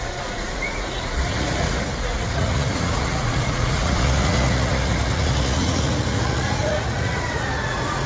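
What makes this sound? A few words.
vehicle engine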